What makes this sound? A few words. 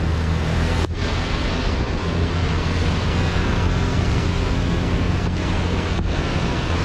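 wind noise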